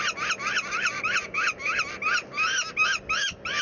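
Downy peregrine falcon chick calling in rapid, repeated harsh calls, about five a second without a break, in protest at being held and leg-banded.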